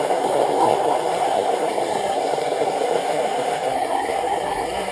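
Radio-controlled scale Scania trucks running on a dirt track, giving a steady engine-like drone.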